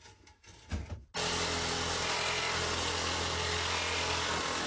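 A knock as the pallet is handled. Then, about one and a half seconds in, an Evolution 18V cordless reciprocating saw starts and runs at a steady speed, its blade cutting through the nails between a pallet board and its bearer to release the board.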